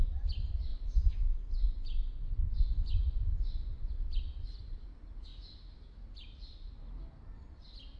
勝安宮, 五結鄉錦眾村 - In the temple plaza
In the temple plaza, Traffic Sound, Hot weather, Birds
29 July 2014, 11:30